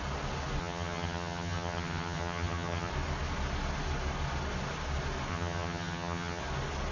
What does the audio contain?
Foley, Street, Ventilation, Hum 02
Ambience, Background, Foley, Hum, Recording, Street, Vent